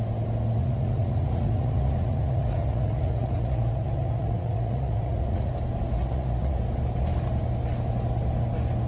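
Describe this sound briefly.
Inside a NABI 42 BRT transit bus under way: the engine drones steadily over road rumble.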